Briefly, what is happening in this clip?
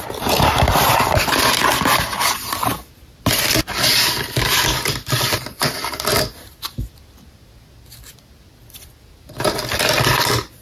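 Cardboard box and the flat card pieces inside it being handled: cardboard and paper rustling and sliding on a table in three stretches with small clicks.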